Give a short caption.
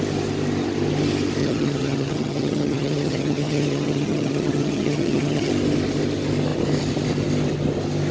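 Boat's outboard motor running at a steady speed underway, with a hiss of water and wind over it.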